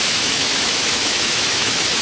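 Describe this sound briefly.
Heavy rain falling in a steady, unbroken downpour.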